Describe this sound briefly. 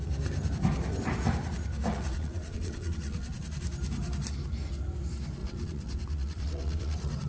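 Steel wool scrubbing the armature of a John Deere X340 starter motor: a quiet, uneven rubbing and scratching as the metal is cleaned of dirt and corrosion.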